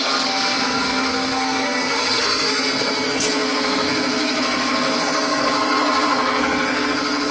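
AristoCraft G-scale Dash-9 model locomotive running, its ESU sound decoder playing a steady diesel prime-mover sound through the loco's speaker, mixed with the whine of its drive. The decoder's engine sound is more like an EMD 16-645 than the GE engine of a real Dash-9, which the owner calls strange. A brief sharp click about three seconds in.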